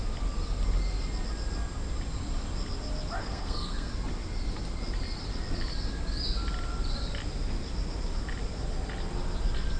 大武鄉民生街, Taitung County - On the river bank
Construction sound, Bird sound, On the river bank, Train passing, Dog barking, Garbage truck arrives, traffic sound
Binaural recordings, Sony PCM D100+ Soundman OKM II
Taitung County, Taiwan